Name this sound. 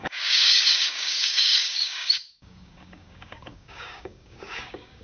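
scrubbing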